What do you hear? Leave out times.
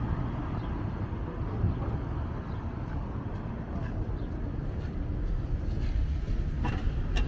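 Outdoor city ambience: a steady low rumble of street traffic.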